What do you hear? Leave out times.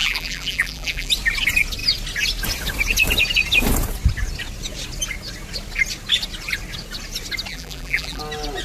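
Many small songbirds chirping and twittering in a busy, overlapping chorus.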